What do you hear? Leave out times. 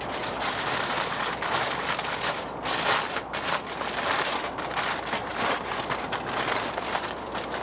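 Aluminium foil crinkling and crumpling as it is folded and crimped shut into a tight packet: a dense, continuous crackle broken by sharper crunches.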